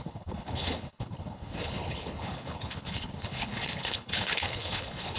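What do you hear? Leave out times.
Wood fire crackling and popping in a metal fire pit: irregular sharp pops over a low rumble.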